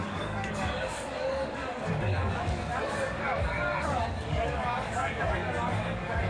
neoscenes: in front of Matts Saloon
1 July, 21:58